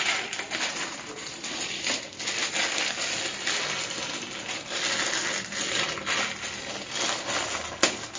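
Clear plastic polybag crinkling and rustling as it is handled and worked open, with a sharp click just after eight seconds in.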